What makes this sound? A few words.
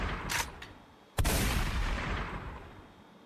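shotgun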